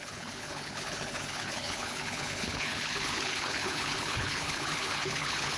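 Submersible water pump running submerged in a barrel, its discharge gushing up and splashing back into the water. The splashing grows slowly louder and cuts off suddenly near the end.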